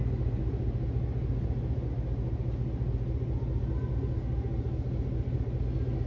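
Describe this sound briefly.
2005 Chevrolet Tahoe's V8 idling through its new exhaust.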